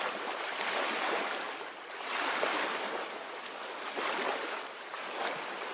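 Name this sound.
ocean waves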